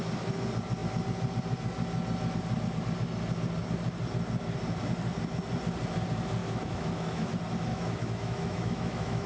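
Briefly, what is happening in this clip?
Glastron 185 motorboat's engine running steadily under way, a low hum, mixed with the rush of wind and churned water.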